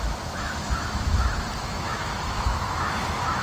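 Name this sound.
bird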